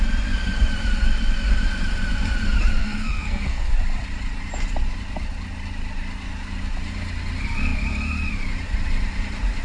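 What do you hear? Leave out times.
Motorcycle engine running at low road speed, with a low wind rumble on the on-bike camera's microphone. A higher whine comes and goes several times.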